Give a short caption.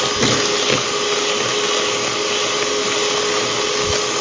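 Electric hand mixer starting up and beating egg yolks with sugar.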